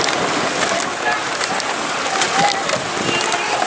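Wheels of a pedal surrey bike rolling over wooden boardwalk planks: a steady rattling noise with scattered clicks.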